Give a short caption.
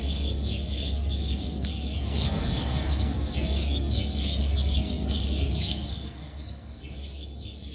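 Small birds chirping and singing again and again over a low rumble.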